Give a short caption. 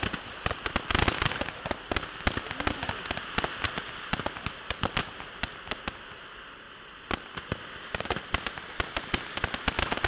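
Ground-spinning fireworks whistling in several steady tones, some gliding.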